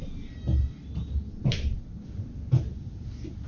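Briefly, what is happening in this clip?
Footsteps climbing stairs.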